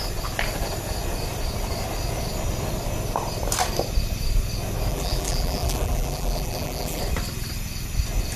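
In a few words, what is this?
insect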